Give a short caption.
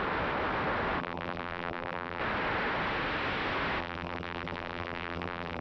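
Steady rush of airflow and propeller noise picked up by a camera mounted on a radio-controlled Cessna 188 model plane in flight, with a faint steady tone underneath.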